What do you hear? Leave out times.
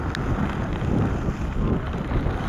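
Off-road inline skate on three 125 mm 83A wheels rolling over a dirt road: a steady gritty rumble mixed with wind buffeting the microphone.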